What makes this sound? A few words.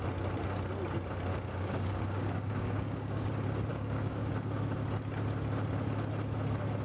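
tractor engine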